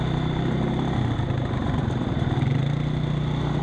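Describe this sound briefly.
ATV engines running at low trail speed, the engine pitch rising and falling several times with the throttle.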